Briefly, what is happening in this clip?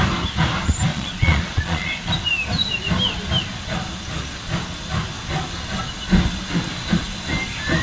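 Steam locomotive approaching at work: a run of exhaust chuffs with steam hiss, growing steadily louder as it nears.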